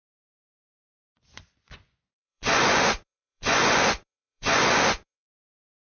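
Three short bursts of spray-paint hiss, each about half a second long and a second apart, after two faint clicks.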